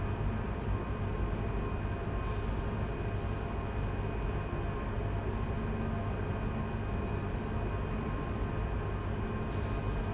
Stadt-Mitte, Düsseldorf, Deutschland - Düsseldorf, Schauspielhaus, big stage
On the big stage of the theatre.
The sound of the stage and light ventilation. Some small accents by background steps and doors from the sideways.
This recording is part of the intermedia sound art exhibition project - sonic states